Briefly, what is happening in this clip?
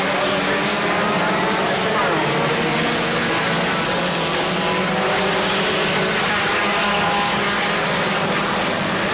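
A field of four-cylinder enduro race cars running together, many engines blending into one steady, dense drone.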